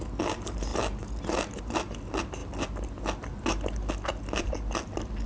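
Close-up chewing of a fresh cucumber, heard as a string of sharp, irregular crunches, about two or three a second.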